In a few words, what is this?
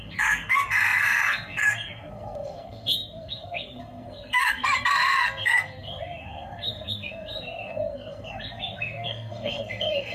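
rooster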